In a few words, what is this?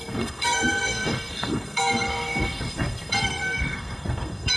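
steam locomotive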